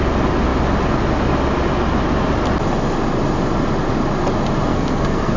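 Steady rush of strong blizzard wind, mixed with the low rumble of vehicles crawling along a snowy highway; the rumble drops away about two and a half seconds in, leaving mostly the wind.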